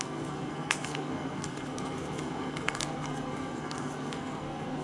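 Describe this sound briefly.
Origami paper being handled and folded by hand: light rustling and scattered sharp crackles and ticks as the creases are pressed, over a steady hum.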